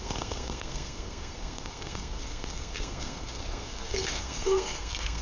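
Metal kitchen tongs lifting wet boiled spinach out of a stainless saucepan onto a plate: faint clicks and soft handling sounds, with two brief small sounds near the end.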